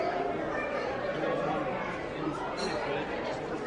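Steady background chatter of many people talking at once, no single voice standing out, in a busy indoor shop.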